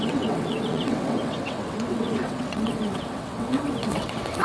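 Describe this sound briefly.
Hens clucking softly in low, rounded calls, with a run of short high chirps over them.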